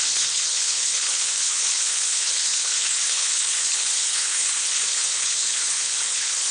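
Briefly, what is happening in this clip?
Marinated chicken pieces frying in oil in a nonstick pan, with a steady hissing sizzle.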